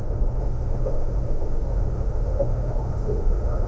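Underwater ambience: a steady low, muffled rumble with scattered soft bubble blips.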